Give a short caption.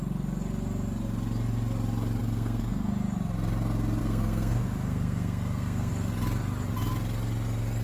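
Petrol engine of a Slanetrac HT1000 tracked mini dumper running steadily, its pitch shifting several times as it drives the tracks and powers the hydraulic high-tip raising the loaded skip.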